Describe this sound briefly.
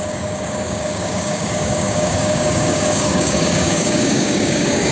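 An EP1M electric locomotive hauling a passenger train approaches and passes.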